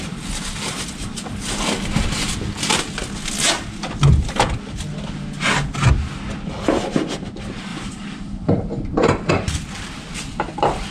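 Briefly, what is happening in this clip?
Irregular sharp metallic clinks and knocks with some scraping, from hand tools and a football boot being handled at a workbench, over a faint steady low hum.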